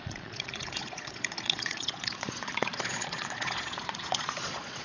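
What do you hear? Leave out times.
Water splashing and trickling as a small homemade submersible pump shoots a jet up out of a plastic basin and it falls back onto the water surface.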